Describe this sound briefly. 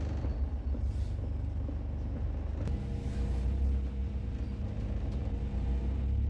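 Double-decker bus running in slow traffic, heard from inside, with a steady low engine rumble and several short hisses of air brakes.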